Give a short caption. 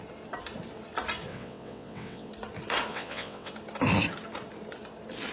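Scattered light clicks and clattering knocks over a faint steady hum.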